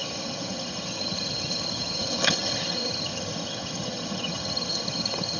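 A 56-degree sand wedge striking the bunker sand just behind the ball in a greenside bunker shot: one sharp impact about two seconds in, over a faint outdoor background.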